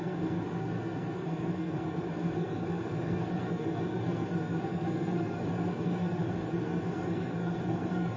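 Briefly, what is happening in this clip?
2016 Carrier single-stage gas furnace running in heat mode with its cover off: a steady hum from the draft inducer motor together with the rush of the lit gas burners.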